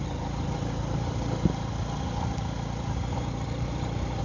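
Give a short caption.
Motorcycle engine running under way on a rough dirt road.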